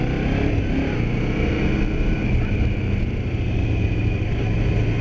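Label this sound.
motorcycle engine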